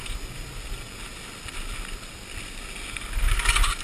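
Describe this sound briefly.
Mountain bike riding fast down dirt singletrack: tyres crunching over packed dirt and small stones, the bike rattling, and wind rumbling on the camera microphone.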